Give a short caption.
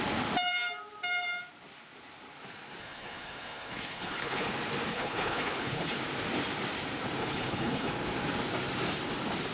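Long freight train hauled by two class 40 (EA) electric locomotives rolling across a steel truss railway bridge: continuous rumble and clatter of wheels.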